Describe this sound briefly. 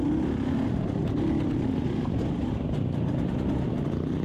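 Off-road dirt bike engine running on a trail ride, its note rising and falling with the throttle.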